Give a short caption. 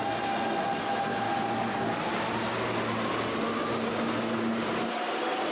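New York City subway train running, loud and steady.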